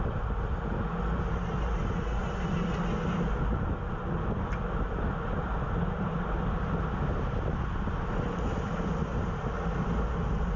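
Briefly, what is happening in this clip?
Steady rush of wind buffeting an action camera's microphone on a road bike moving at about 25–28 mph in a race pack, with the rumble of tyres on asphalt underneath.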